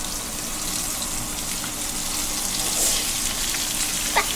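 Cornmeal-and-flour-dredged tautog fillets frying in hot grapeseed oil in a cast-iron skillet: a steady crackling sizzle that brightens about three seconds in as the second fillet is laid into the oil.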